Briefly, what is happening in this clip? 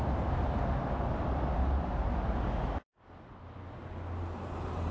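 Steady multi-lane motorway traffic, a continuous noise of tyres and engines from many cars, trucks and buses.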